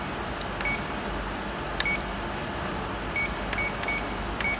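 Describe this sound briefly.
Ricoh C430/C435DN colour laser printer's control panel giving short high beeps, one for each key press, irregularly and sometimes in quick pairs, as the menus are stepped through.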